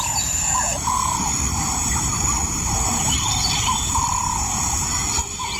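African bush ambience: a bird repeating a short arching whistled call over and over, with a steady high insect drone behind it.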